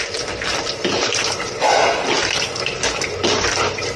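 Raw chicken pieces being mixed into a wet curd, lemon and spice marinade: faint, irregular squelching with small clicks, one louder wet stir about two seconds in.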